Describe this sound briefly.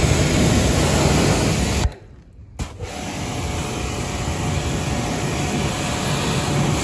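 High-pressure water jet from an electric pressure washer hissing steadily as it sprays the concrete floor and a motorcycle's engine and wheel, blasting off mud.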